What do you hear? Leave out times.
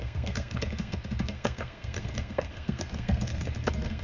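Computer keyboard typing: a quick, irregular run of keystrokes.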